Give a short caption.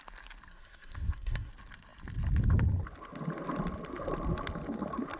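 Muffled underwater sound picked up by a submerged camera: water gurgling and sloshing.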